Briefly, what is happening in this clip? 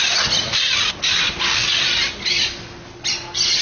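Young rose-ringed parakeets begging for food with harsh, rasping calls repeated in rapid runs as an adult feeds them beak to beak.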